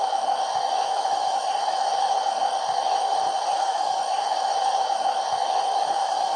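A single steady high tone, held unbroken and faint over a light hiss.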